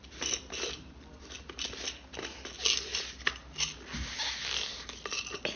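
A cardboard kaleidoscope tube being turned and twisted in the hands: a run of faint, irregular scrapes, clicks and rattles, with one sharper click about one and a half seconds in.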